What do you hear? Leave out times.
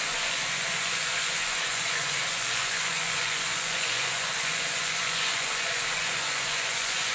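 Bathroom wall tap running at full flow, its jet plunging into a tiled water tank filled to the brim and churning the surface: a steady rushing, splashing hiss of pouring water.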